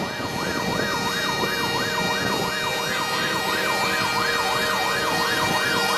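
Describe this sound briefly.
Truck air horns sounding long, held chords together.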